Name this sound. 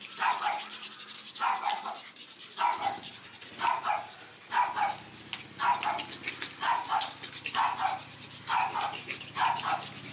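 puppy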